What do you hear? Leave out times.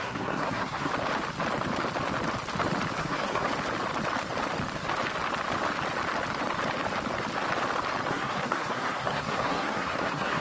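A motorcycle heard from on board while riding: the engine runs under an even, steady rush of wind and road noise. Nothing changes throughout.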